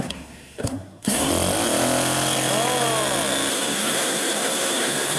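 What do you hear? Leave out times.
Super Tigre X25 4 cc glow engine being started: an electric starter whirs against the spinner in two short bursts.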